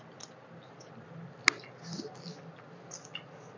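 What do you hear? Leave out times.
Close-miked eating sounds: scattered wet mouth clicks, lip smacks and chewing as rice and curry are eaten by hand.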